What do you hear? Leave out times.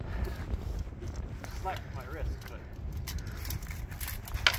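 Longswords clashing in sparring: a series of sharp blade-on-blade strikes and knocks at irregular intervals, over a steady low rumble of wind on the microphone.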